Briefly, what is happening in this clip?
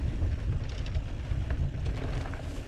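Wind buffeting a camera microphone on a mountain bike ridden fast down rough dirt singletrack. Under it are tyre noise on dry dirt and irregular knocks and rattles from the bike over bumps.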